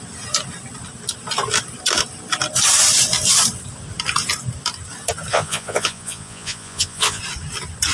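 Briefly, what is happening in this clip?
Close-up eating sounds of fried quail eaten by hand: irregular wet clicks of chewing and lip-smacking.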